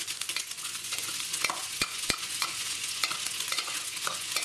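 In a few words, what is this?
frying pan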